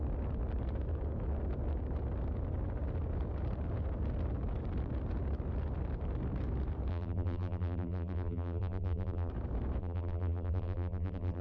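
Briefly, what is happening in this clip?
Wind on the microphone of a Triton bass boat running at speed, with the outboard motor and the hull on the water underneath. The noise is loud and steady throughout, heaviest in a low rumble.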